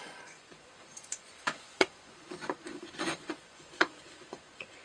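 Scattered small clicks and knocks, about eight over three seconds with the sharpest about two seconds in, from a folding knife being handled and turned over on a microscope stage.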